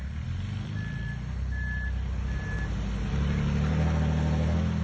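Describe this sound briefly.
Heavy diesel earthmoving machinery running hard.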